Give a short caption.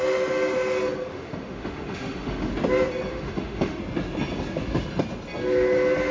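A replica 4-4-0 steam locomotive drifts closer.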